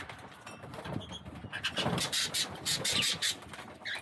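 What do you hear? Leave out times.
Budgerigars bathing in a water bowl.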